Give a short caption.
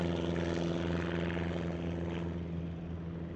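Lake amphibian's pylon-mounted pusher propeller engine racing the plane across the water.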